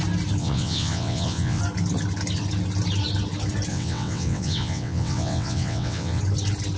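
A steady low hum with short, high, falling chirps from small birds repeating about once or twice a second.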